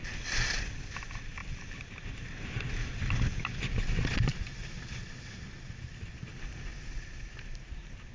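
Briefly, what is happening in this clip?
Skis running and scraping over packed snow with wind buffeting the camera microphone in a low rumble.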